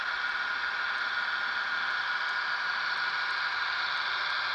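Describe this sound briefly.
DCC sound decoder in an OO gauge model diesel multiple unit playing its diesel engine running sound through the model's small speaker, with the hum of the wheels on the track, growing a little louder as the train draws near.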